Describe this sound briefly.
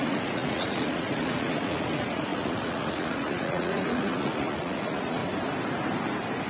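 Fast mountain river rushing over rocks: a steady, even wash of water.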